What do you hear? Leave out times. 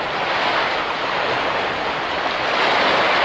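Gentle waves lapping.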